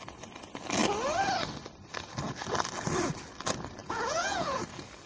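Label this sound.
zipper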